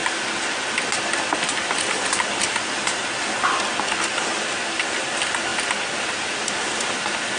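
Computer keyboard keys clicking faintly in uneven runs as terminal commands are typed, over a steady low hiss.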